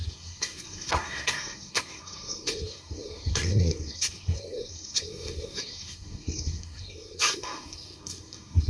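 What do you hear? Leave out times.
Pigeons cooing in short low phrases, with flurries of wing-flapping.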